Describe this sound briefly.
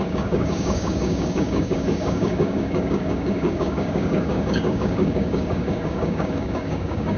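Two-roll open mill running steadily as pink silicone rubber is worked between its rollers during colouring: a continuous mechanical rumble with a dense patter of small clicks.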